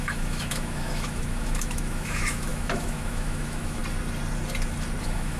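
Wooden spatula stirring diced vegetables in a nonstick skillet, making scattered light clicks and scrapes against the pan over a steady low hum.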